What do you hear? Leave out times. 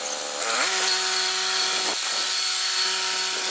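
Woodland Mills HM122 portable bandsaw mill running: the gas engine comes up to speed with the blade spinning free.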